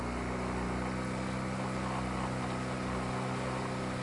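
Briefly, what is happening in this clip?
Outboard motor of a small boat running under way.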